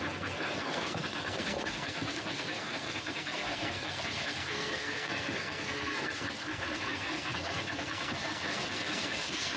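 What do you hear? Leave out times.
A dog panting rapidly and steadily close by. Cattle low a few times in the background.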